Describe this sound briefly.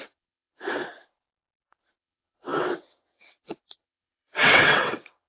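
A man's hard, effortful breathing while lifting weights: a series of forceful exhalations with quiet gaps between them.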